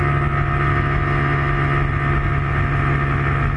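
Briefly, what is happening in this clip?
Honda Grom's small single-cylinder engine running steadily at cruising speed, heard from the bike itself, its note holding fairly even with only slight shifts in pitch.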